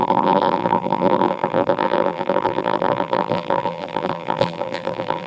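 Imarflex Aroma-Tech drip coffee maker sputtering and gurgling at the end of its brew cycle, a rapid irregular crackle that grows quieter over the last few seconds. This noise is the sign that the water reservoir has run nearly dry and brewing is finishing.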